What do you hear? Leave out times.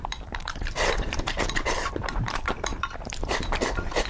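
Close-up eating sounds: chewing and eating from a bowl held to the mouth, with chopsticks clicking against the bowl and pot in many short clicks.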